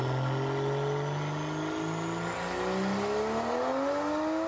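Toyota GR Supra's BMW B58 turbocharged inline-six pulling at full throttle on a chassis dyno, its pitch climbing steadily as the revs rise through the gear.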